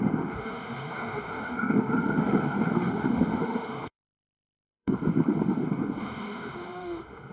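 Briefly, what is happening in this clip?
Scuba divers' exhaled bubbles heard underwater.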